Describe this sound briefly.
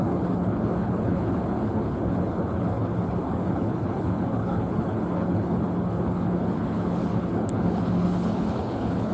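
Steady low machinery hum of a berthed car ferry's engines running, with wind on the microphone.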